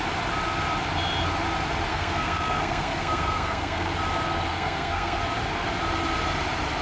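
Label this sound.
reverse alarm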